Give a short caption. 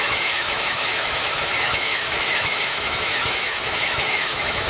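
Steam tank locomotive standing still with steam up, hissing loudly and steadily as steam escapes.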